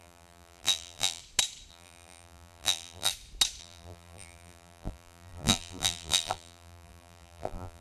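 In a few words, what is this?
hammer and chisel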